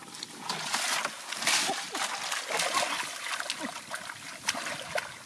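Hands splashing and sloshing through shallow muddy water, feeling for fish in the mud: irregular splashes and wet slaps throughout.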